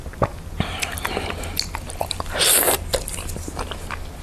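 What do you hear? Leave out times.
Close-miked ASMR mouth sounds of a person eating chicken shakriya (chicken cooked in yogurt sauce) with rice: steady chewing and biting with many wet clicks and a few louder bites.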